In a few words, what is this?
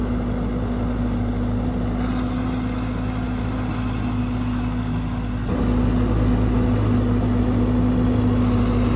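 excavator engine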